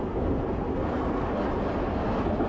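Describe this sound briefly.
Boss DXT V-plow blade scraping snow across pavement, pushed by a Chevy 3500HD pickup whose engine runs underneath as a steady low rumble. The rough scraping swells in long stretches and eases between them as the truck pushes and backs off.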